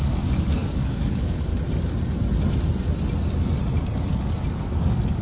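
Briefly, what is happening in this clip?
Steady low rumble and wind noise of a sandstorm, heard from inside a truck cab.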